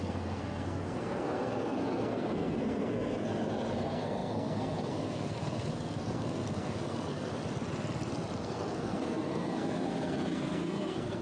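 Motor vehicles passing on a wet road: a steady hiss of tyres and engine noise that swells about one and a half seconds in, eases, swells again later and fades near the end.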